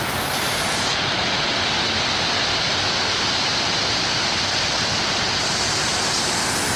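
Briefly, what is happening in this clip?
Floodwater rushing down a street in a loud, steady torrent.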